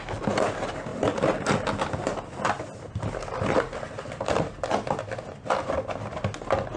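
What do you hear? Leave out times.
Plastic shrink wrap crinkling and a cardboard trading-card box being handled and opened, in irregular crackles and taps.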